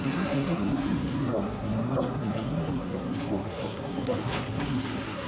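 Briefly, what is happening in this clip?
An engine running steadily throughout, its pitch wavering slightly.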